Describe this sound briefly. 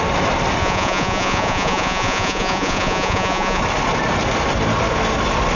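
Small motor-vehicle engine running steadily while riding, most likely a motorcycle with a sidecar (tricycle), mixed with loud, even rushing wind and road noise.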